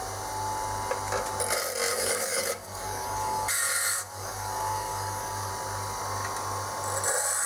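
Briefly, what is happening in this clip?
Ozito bench grinder running with a steady motor hum while a lathe tool bit is pressed against the spinning wheel in about four passes, each a harsh grinding hiss.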